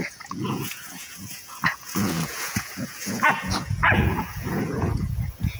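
A yellow Labrador and a black Borador puppy play-fighting, growling and grunting in short irregular bursts, with a couple of higher, sharper yelps about three to three and a half seconds in.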